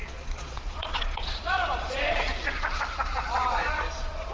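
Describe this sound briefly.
Distant voices calling out several times.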